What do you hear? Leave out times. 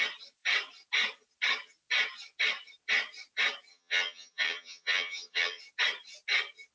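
Breath of fire.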